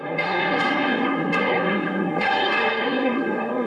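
Church bells ringing: four strikes in the first two and a half seconds, each ringing on and overlapping the next.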